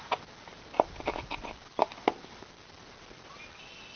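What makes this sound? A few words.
funnel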